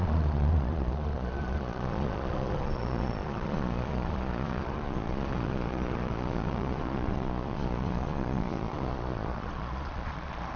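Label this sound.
traffic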